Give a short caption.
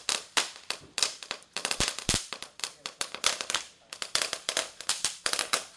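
A Cracker Barrel crackling ground firework burning, giving off a rapid, uneven, unbroken string of small sharp pops and crackles.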